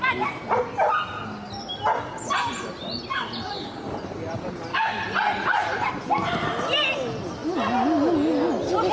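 A dog barking repeatedly in short, high-pitched yaps, with people's voices mixed in.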